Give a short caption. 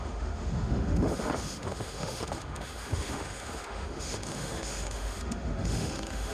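Fishing reel being cranked in against a hooked fish.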